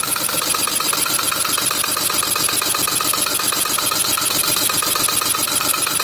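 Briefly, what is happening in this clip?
Small model three-cylinder radial engine running steadily on compressed air, a fast, even chuffing of air exhaust from its cylinders.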